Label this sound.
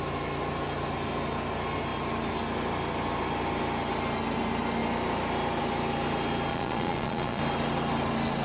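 sawmill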